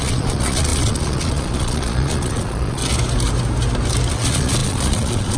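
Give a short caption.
Plastic zip-top bag crinkling as it is worked into place under a leaking radiator hose, over a steady low hum.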